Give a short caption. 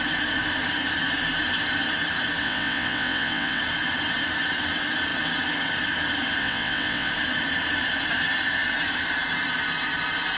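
Compressed air rushing steadily through a hyperbaric diving chamber: a loud, even hiss with several steady tones in it.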